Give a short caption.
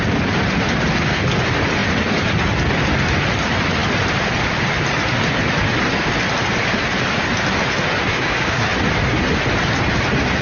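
Steady rain falling on plastic sheeting overhead.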